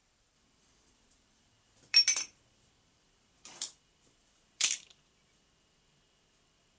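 Sharp metallic clinks of metal parts being handled and set down: a quick double clink about two seconds in, then two single clinks about a second apart.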